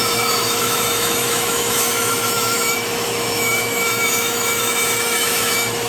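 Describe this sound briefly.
Band saw running and cutting a cedar board: a steady motor hum under the hiss of the blade in the wood, with thin higher whines coming and going through the cut.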